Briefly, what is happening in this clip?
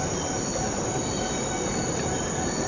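Steady insect chorus.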